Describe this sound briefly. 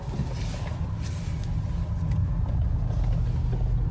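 Low, steady rumble of a 2016 Audi S7's twin-turbo V8 and road noise heard from inside the cabin while driving, growing gradually louder as the car picks up speed.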